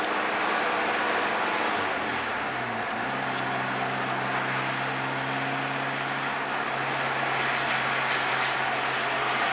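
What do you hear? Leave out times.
Car engine heard from inside the cabin, rising in pitch as the car accelerates and dropping back at each gear change, over steady road and tyre noise.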